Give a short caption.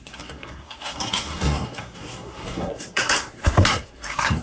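Cats playing against a wooden door: a kitten batting and clawing at towels hanging on it.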